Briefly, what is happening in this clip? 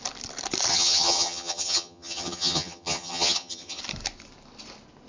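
Shiny foil wrapper of a trading-card pack crinkling and tearing as it is ripped open and the cards are pulled out.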